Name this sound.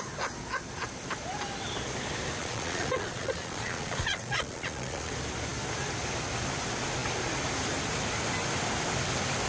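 running water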